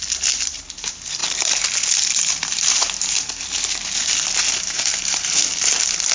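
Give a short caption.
Polyethylene mailer bag being torn and pulled open by hand, the plastic crinkling and crackling almost continuously.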